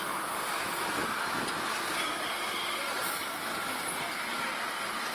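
Steady mechanical running noise from the push-up bus sculpture's motorised drive as its limbs lever the red double-decker bus up, even in loudness throughout.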